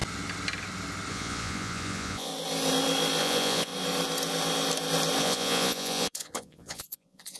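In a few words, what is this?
impact wrench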